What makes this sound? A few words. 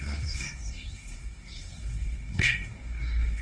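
birds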